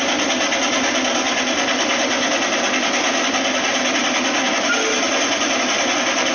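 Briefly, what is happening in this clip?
Steam traction engines running at a show, with a steady mix of machinery noise and background crowd chatter.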